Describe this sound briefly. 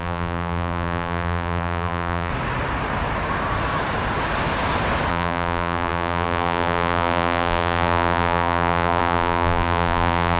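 Steady traffic on a multi-lane city avenue, with cars passing by one after another.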